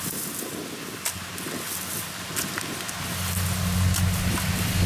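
Engine of a rice harvester running with a steady low drone that grows louder past the middle, with a few sharp clicks.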